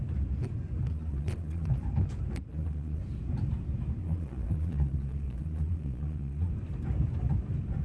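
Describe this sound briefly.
Steady low rumble of a vehicle running, with scattered light clicks.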